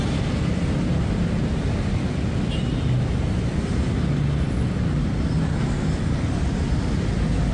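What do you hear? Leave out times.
Steady low rumble of city road traffic, an even din without distinct events.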